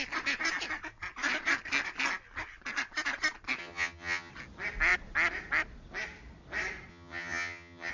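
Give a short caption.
Ducks quacking, a flock calling over one another.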